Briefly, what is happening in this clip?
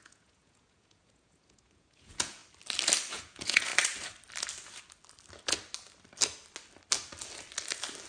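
Hands kneading and pressing a lump of bead-filled pink slime, which crackles and pops as it is squeezed.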